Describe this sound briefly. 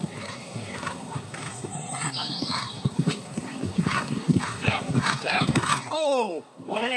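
Horse hoofbeats on an arena's sand footing as horses canter and jump, a series of dull thuds.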